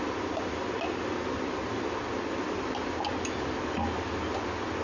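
Light clicks and taps of a metal spoon against a mayonnaise jar and a glass bowl as mayonnaise is scooped out and dropped in, a few scattered ticks over a steady hiss.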